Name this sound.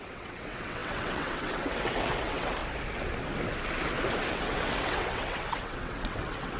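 wind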